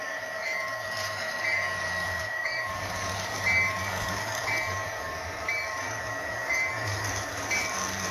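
Model Norfolk Southern diesel locomotives running slowly on the layout's track, with a steady electric motor whine. A short bell-like ring repeats a little more than once a second.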